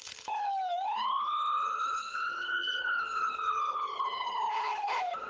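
Ambulance siren wailing: the pitch dips briefly, climbs slowly to a peak, then falls slowly. A brief rapid warble comes near the end, and then a new wail begins to rise.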